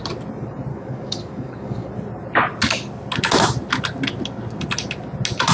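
Computer keyboard keys being pressed: a few scattered keystrokes, then a quicker run of taps over the second half.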